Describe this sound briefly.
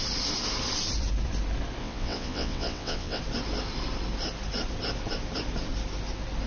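Graphite pencil scratching on drawing paper in a quick run of short shading strokes.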